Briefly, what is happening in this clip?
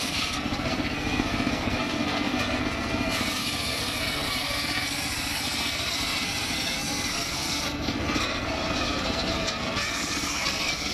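Homemade engine-driven circular saw bench running steadily while its blade rips waru wood into battens.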